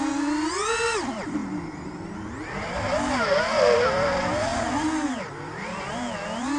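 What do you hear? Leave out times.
FPV quadcopter's brushless motors and propellers whining, the pitch constantly swelling and dipping with the throttle.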